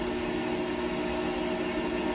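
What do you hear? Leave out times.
Microwave oven: a couple of clicks.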